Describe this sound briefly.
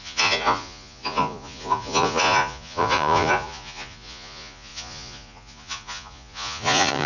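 Iron parts and tools clanking and scraping on a workbench as they are picked up and moved, in irregular knocks and rubs.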